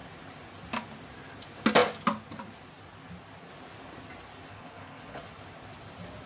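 A few light clicks and knocks from handling a plastic cooking-oil bottle and the gas stove, the loudest a quick cluster of knocks about one and a half seconds in.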